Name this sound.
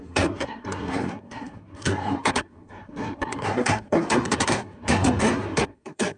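sheet metal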